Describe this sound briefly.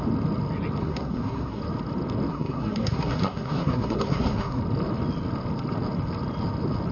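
Steady wind rush and road rumble picked up by a handlebar-mounted GoPro Hero 2 on a bicycle rolling along a paved road.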